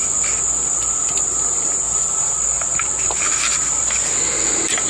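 Steady high-pitched chirring of insects. Near the end come a few faint clicks as a .223 cartridge is pressed into an AR-15 magazine.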